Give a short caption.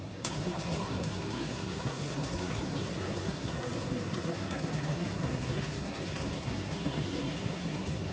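Water poured from a glass into an aluminium pressure cooker of dal.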